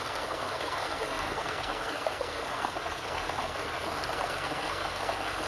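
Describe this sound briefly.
Shallow rocky stream rushing and splashing over stones in small cascades: a steady, unbroken rush of water.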